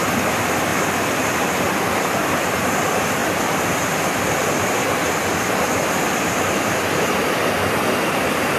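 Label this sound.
stream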